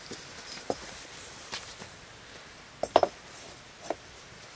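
Light clinks and knocks of metal cookware being handled over a wood-fire hearth, a cup tapping a pan and the pan moved on the fire, scattered every second or so; the loudest is a double clink about three seconds in.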